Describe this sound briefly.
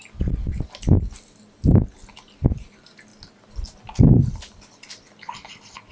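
A person biting into a sauced, fried chicken lollipop and chewing it.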